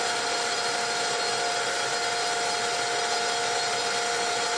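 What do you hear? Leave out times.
Metal lathe turning a steel bar: a steady mechanical whine that holds one pitch, with no break.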